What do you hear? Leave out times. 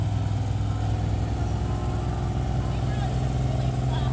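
Wacker Neuson ride-on drum roller's engine running steadily as the roller drives slowly.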